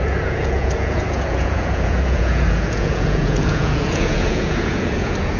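Low, steady rumble of road traffic, swelling a little in the middle as a vehicle passes.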